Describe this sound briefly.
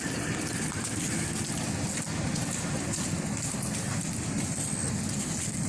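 Steady rushing of a fast-flowing river, with a few faint clicks over it.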